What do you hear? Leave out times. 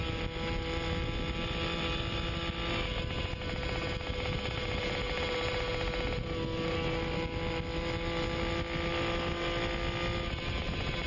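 Puch Maxi S moped's 49 cc single-cylinder two-stroke engine under way.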